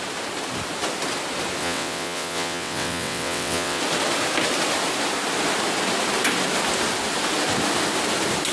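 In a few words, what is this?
rain and wind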